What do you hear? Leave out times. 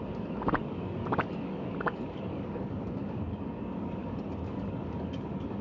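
Tobu Spacia limited express train running at speed, heard from inside the passenger cabin.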